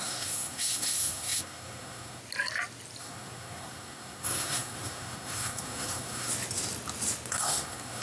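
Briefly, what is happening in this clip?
Cooked rice and seasoned chwinamul being mixed in a stainless steel bowl: a long run of quick, uneven clicks and scrapes against the metal, with soft sticky squishing of the rice.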